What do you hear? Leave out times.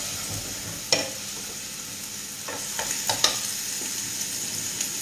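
Oil sizzling steadily in pans of frying prawn shells and artichoke stem.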